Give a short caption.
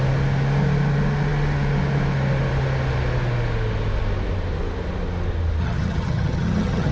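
Off-road 4x4's engine running under way, heard close from a hood-mounted camera.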